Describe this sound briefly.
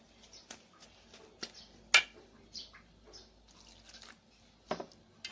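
Plastic spatula scraping and knocking against an aluminium mixing bowl while stirring wet flour batter, with irregular sharp clicks throughout.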